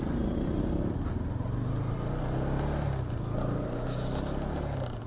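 Bajaj Pulsar NS200 single-cylinder engine running as the bike rolls along a dirt lane at low speed, its pitch lifting slightly in the middle and easing off near the end.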